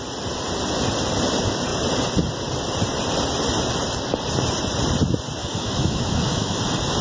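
Steady rushing noise of wind on the microphone, rising and falling unevenly, with a single faint tick about halfway through.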